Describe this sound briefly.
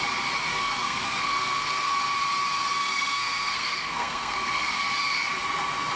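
Diamond wire saw cutting dry through a steel H-beam, its beaded diamond wire grinding through the steel: a steady high-pitched whine over a hiss.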